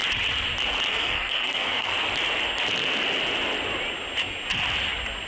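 Fireworks crackling: a loud, dense, rapid crackle of many sharp pops, with low rumbles underneath.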